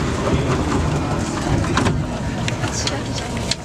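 Low rumble and passengers' voices in a packed commuter train carriage, changing abruptly about one and a half seconds in, with a few sharp clicks after that.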